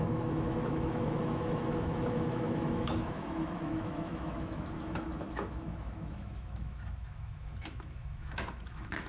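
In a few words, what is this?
metal lathe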